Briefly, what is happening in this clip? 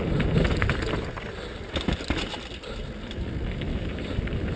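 Downhill mountain bike run on a 2010 Cove Shocker, heard from a helmet-mounted camera: tyres on loose dirt and rock, with the bike clattering over bumps.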